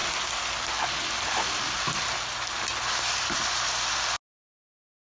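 Noodles with pork and cabbage sizzling in a hot pan as they are stir-fried with a spatula, with a few sharp clicks of the spatula against the pan. The sound cuts off to silence about three-quarters of the way through.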